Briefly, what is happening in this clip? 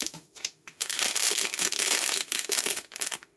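Foil blind-box bag crinkling and tearing as it is taken from its cardboard box, crumpled and ripped open by hand.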